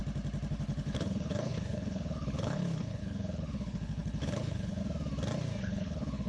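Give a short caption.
2013 Honda CBR500R's parallel-twin engine running through a freshly fitted Coffman shorty slip-on exhaust.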